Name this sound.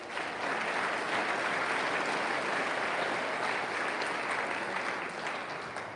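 audience applause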